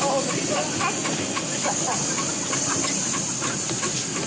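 Miniature steam locomotive under way, with a steady hiss of escaping steam and a quick, uneven run of light clicks and beats as it runs along the track.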